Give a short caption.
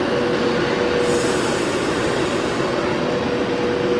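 Virgin Pendolino (Class 390) electric train moving along the platform and away: steady wheel-on-rail noise and motor tones over a constant hum.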